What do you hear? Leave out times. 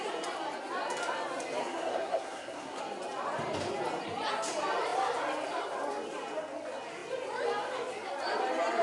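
Chatter of several people talking at once, with no single voice standing out.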